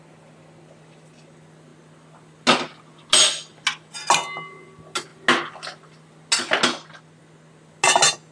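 A run of about eight sharp metallic clanks and knocks of metal cookware, one ringing briefly, starting about two and a half seconds in; a faint steady low hum lies underneath.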